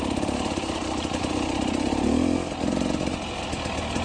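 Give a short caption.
KTM 300 XC-W two-stroke enduro motorcycle engine running hard on a trail, its revs rising and falling through the whole stretch.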